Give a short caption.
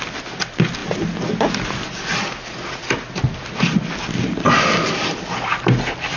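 Hands handling thin peel-and-stick metal backsplash tile.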